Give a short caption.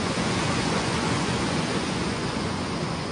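Water rushing steadily down the stepped concrete channels of a lake spillway.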